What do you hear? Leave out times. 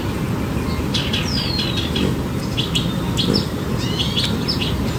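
Small songbirds chirping and singing.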